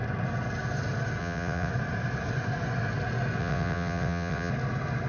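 Pit Boss Pro Series 1100 pellet grill running with its lid open, giving a steady, even mechanical hum from its fan.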